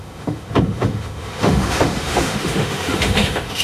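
Irregular knocks, clunks and rustling of a person shifting about inside an old truck's cab and settling back into the driver's seat.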